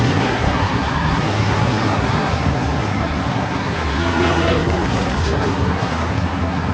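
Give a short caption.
City road traffic running steadily past, with engine hum under the tyre noise.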